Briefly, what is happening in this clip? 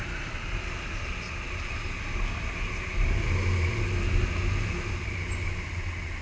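Motorcycle engine running at low speed while riding onto a ferry's steel car deck.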